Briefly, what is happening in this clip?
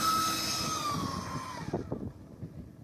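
The 120 mm electric ducted fan of a Mirage 2000 model jet whining steadily as it taxis, a high whine with overtones over a rushing hiss.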